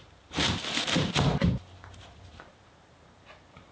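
Large plywood rings knocking and clattering together as one is set down onto a stack of glued rings. It is a cluster of wooden knocks lasting about a second, starting about half a second in.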